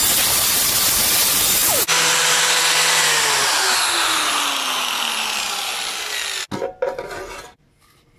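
Angle grinder with a sanding disc sanding body filler on a steel wheel arch: a loud, steady abrasive rush. About one and a half seconds in, the sound cuts to the grinder winding down, its pitch falling as it fades. It dies out about six seconds in.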